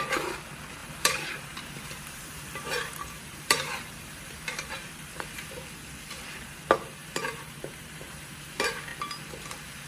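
Metal spatula scraping and clacking against a black wok as meat is stir-fried, with a steady sizzle of frying underneath. The spatula strikes come irregularly, about once a second.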